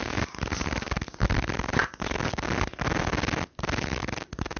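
Crackling, rustling noise of paper plates and paper napkins being handled and slid on a table, broken by several brief sudden dropouts.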